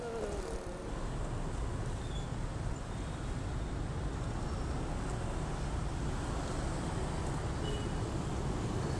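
Steady road and traffic noise heard from a motorbike riding through city streets, a constant low rumble.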